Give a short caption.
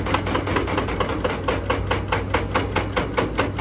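Hydraulic breaker hammer on a Zoomlion ZE335E excavator pounding rock in rapid, steady blows over the excavator's running diesel engine.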